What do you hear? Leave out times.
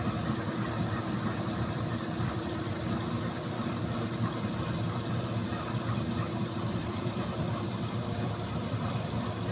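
Combine harvester and tractor running steadily together as the combine harvests and unloads grain on the move into the tractor's trailer. The drone grows slightly louder as the machines come closer.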